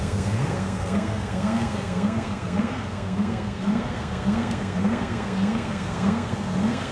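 Porsche 911 GT3 Cup race car's flat-six engine running, its revs rising and falling in an even rhythm about twice a second.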